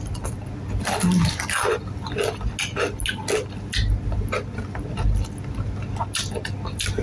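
Close-up biting and chewing of crispy fried chicken skin: irregular crunches and wet mouth clicks that start about a second in, with a short hum of the voice among the first bites.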